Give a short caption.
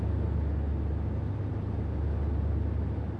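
Anchor handling tug supply vessel's engines running steadily: a loud, low rumble with a constant wash of noise over it.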